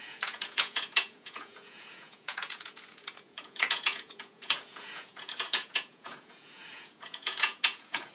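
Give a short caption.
Ridgid OO-R ratcheting hand pipe threader cutting threads on black iron pipe.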